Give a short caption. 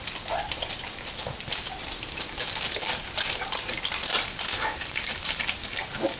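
Dog chewing and mouthing a raw chicken breast: irregular eating sounds with scattered sharp clicks, a few of them louder.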